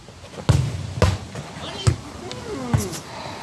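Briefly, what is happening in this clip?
A football being kicked and bouncing.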